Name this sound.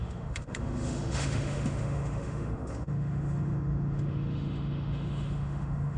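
fishing reel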